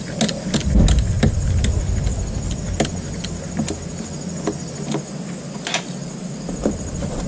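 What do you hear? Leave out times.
Scattered clicks and light metallic clinks of a ratchet and Torx socket working the loosened screws on a DCT470 dual-clutch transmission's mechatronic unit cover.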